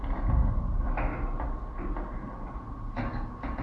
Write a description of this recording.
Dual contact microphone recording of a metal fence, placed beneath a large willow tree. Tree branches are swaying in the wind and brushing against the fence, resulting in random reverberating percussive sounds. Also, a nearby highway traffic sounds are heard through the fence as a persistent resonant drone.